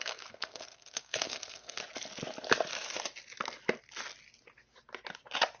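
Clear plastic shrink-wrap being torn and crinkled off a trading-card box: an irregular crackling rustle that dies away about four seconds in, followed by a few faint clicks.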